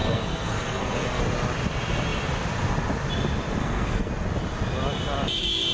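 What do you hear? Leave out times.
Dense city road traffic heard from a vehicle moving in it: engines and tyres running steadily, with vehicle horns honking repeatedly.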